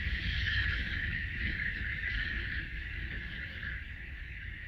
Alausai, Lithuania, reeds underwater
Hydrophone unwater between the reeds